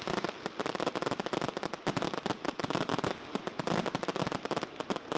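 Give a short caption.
A fireworks barrage: many aerial shells and ground-launched effects firing together, a continuous dense run of bangs and crackling with no pause.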